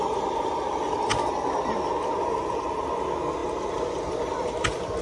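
Background babble of a crowd of people talking, with two sharp clicks, one about a second in and one near the end.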